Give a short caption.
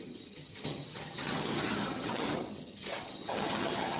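Domestic pigeons cooing in a loft.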